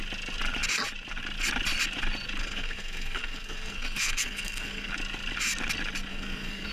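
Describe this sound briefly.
Dirt bike engine running steadily at low revs while riding slowly over loose rocks, with repeated sharp knocks and clatter.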